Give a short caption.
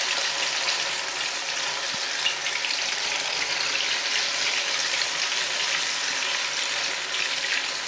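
Batter-coated kheel cutlets deep-frying in hot oil in a kadhai.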